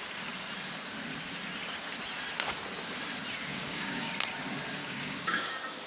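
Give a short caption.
Insects, crickets by the sound, chirring in a steady high-pitched drone, with a few scattered sharp clicks.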